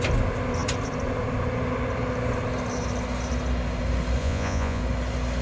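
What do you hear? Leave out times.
Tracked JCB excavator's diesel engine running steadily as it swings and dumps its bucket.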